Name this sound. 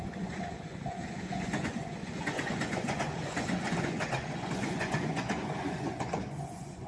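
level crossing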